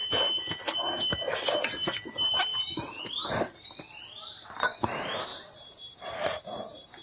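Eating sounds, chewing and chopsticks clicking against food and pot, over a thin, high whistling tone. The tone holds steady for a couple of seconds, then rises in several quick sweeps, then holds steady again at a higher pitch near the end.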